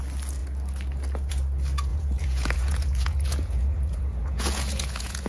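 Footsteps crunching and rustling on dry fallen leaves and gravel, with scattered small crackles over a steady low rumble.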